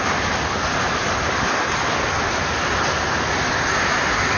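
A steady, even hiss of background noise with no distinct knocks, calls or voices.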